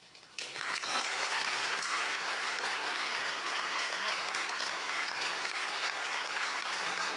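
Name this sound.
audience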